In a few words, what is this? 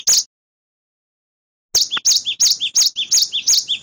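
cinereous tit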